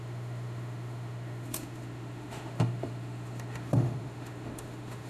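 Three sharp clicks and clacks as the plastic and metal parts of a disassembled Samsung Galaxy A20 phone are handled and set down on the work mat, the loudest about four seconds in. A steady low hum runs underneath.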